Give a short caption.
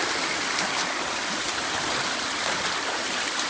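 Splashing of a swimmer's front-crawl arm strokes and kicks in an indoor pool, over a steady rush of water.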